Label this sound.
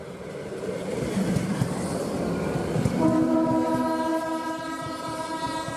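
electric train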